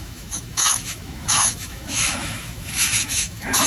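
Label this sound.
marker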